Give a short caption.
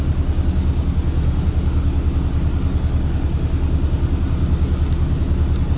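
A steady low rumble with no change in level throughout.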